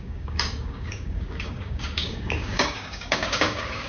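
Spoon and chopsticks clinking and scraping against ceramic bowls during a meal, in a scatter of light, irregular clicks.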